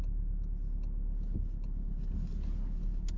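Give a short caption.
Steady low rumble of engine and road noise inside a moving car's cabin.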